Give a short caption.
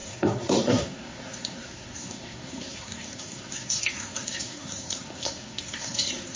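Close mouth sounds of someone eating eggs with cheese: many small wet clicks and smacks while chewing.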